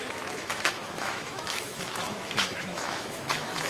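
Low murmur of voices with scattered light clicks and taps.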